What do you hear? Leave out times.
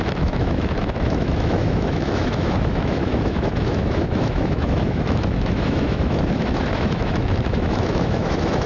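Strong mountain wind buffeting the camera's microphone: a loud, steady rumbling rush.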